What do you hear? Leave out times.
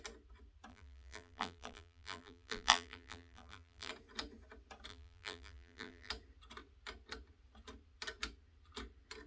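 Small wrench working the metal hose fittings on a scale-model hydraulic excavator's boom lines: an irregular run of light clicks and ticks, some in quick clusters, as the fittings are turned and the wrench is repositioned.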